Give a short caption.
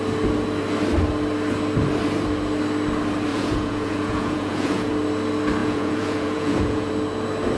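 Canister vacuum cleaner switched on.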